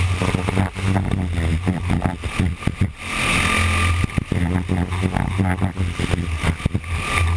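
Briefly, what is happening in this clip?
Engine of a small winged dirt-track race car heard from the onboard camera at racing speed, its pitch rising and falling as the throttle is lifted through the turns and opened again, with wind and jolts buffeting the camera microphone.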